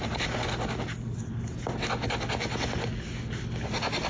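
A coin scratching the coating off a paper scratch-off lottery ticket in quick rubbing strokes. The scratching eases briefly a little over a second in, and there is a single sharp click a little before the two-second mark.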